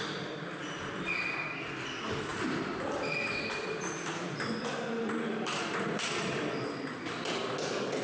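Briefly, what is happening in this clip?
Table tennis balls clicking off the bats and pinging on the table during a rally, with short ringing bounces.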